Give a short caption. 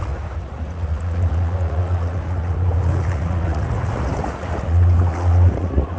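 Bayliner bowrider's engine idling with a low, steady hum, under gusty wind noise on the microphone.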